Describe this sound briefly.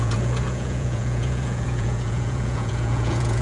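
Diesel engines of a JCB 3DX backhoe loader and a Mahindra 295 DI Turbo tractor running close by.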